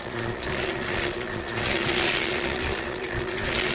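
APQS Millennium longarm quilting machine stitching, with a steady motor hum under an uneven low rumble from the needle mechanism.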